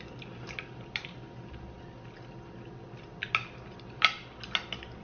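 Metal spoons clicking and scraping in a glass baking dish as they scoop a soft, jellied beetroot mock blood pudding, with wet, squishy eating sounds. There are a few short, sharp clicks, the loudest about three to four and a half seconds in.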